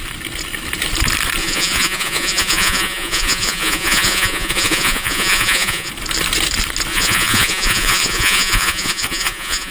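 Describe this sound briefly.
Mountain bike descending a dirt forest trail: tyres rolling over dirt and stones while the bike rattles and clatters over bumps, with a few harder jolts along the way.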